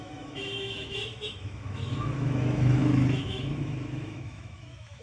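A motor vehicle passing, with a brief horn toot about half a second in; the engine noise swells to its loudest about two and a half seconds in, then fades.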